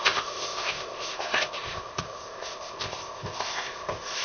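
Crackling and rustling of a diamond painting canvas's plastic cover film as hands bend it over and press it flat, with a few short sharp crackles.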